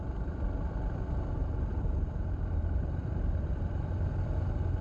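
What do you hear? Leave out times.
Off-road vehicle engine running as it is ridden along a dirt trail.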